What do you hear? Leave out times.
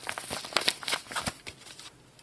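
Plastic parcel packaging crinkling and tearing as a crumpled yellow parcel is pulled open by hand, in irregular bursts of crackles.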